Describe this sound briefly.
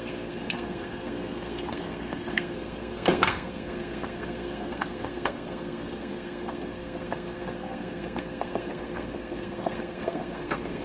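Water at a rolling boil in a stainless steel pot with a thermostat housing submerged in it, heating the thermostat so it opens. Sharp metal clinks of a fork against the pot and the thermostat cut through.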